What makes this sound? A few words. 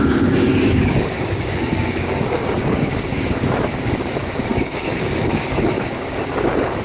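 vehicle engine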